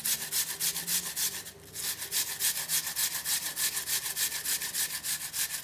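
Apple being grated on a small handheld metal grater in quick, even rasping strokes, with a brief pause about one and a half seconds in.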